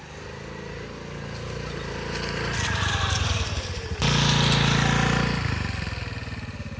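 Small motorcycle engine running and revving as the bike rides up close, growing louder with falling pitch glides. About four seconds in it jumps sharply louder after a click, then fades as the bike pulls away.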